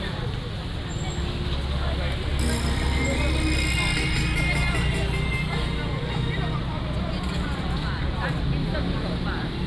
Xinyi Rd., Shengang Township - Walking in the market
Walking in the market, Traffic sound, Vendors, motorcycle
Changhua County, Taiwan, 15 February 2017